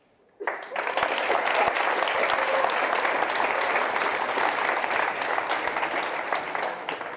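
Audience applauding: a dense, even clatter of many hands clapping that starts about half a second in, holds steady, and dies away near the end.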